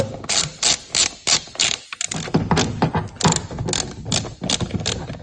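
Hand socket ratchet with an extension and a T30 Torx bit clicking as it is swung back and forth to loosen a throttle-body screw, a run of clicks about three a second with a short break about two seconds in. The screws are stiff because they are threaded into the plastic intake manifold.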